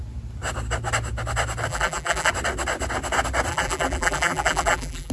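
Fountain pen nib scratching quickly back and forth on notepad paper. It makes a rapid, even run of faint scratchy strokes that starts about half a second in and stops near the end.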